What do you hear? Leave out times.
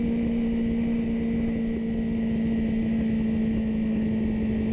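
Yamaha sport motorcycle engine running at a steady cruise, heard from on the bike. It holds one even note that sinks slowly in pitch as the bike eases off.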